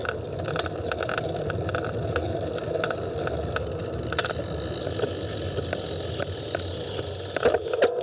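Heavy dump truck's diesel engine running close ahead, mixed with wind and road rumble on a bicycle-mounted camera, with sharp rattling clicks throughout and a few louder knocks near the end. In the last half-second a steady high beep starts: the truck's reverse alarm as it begins backing up.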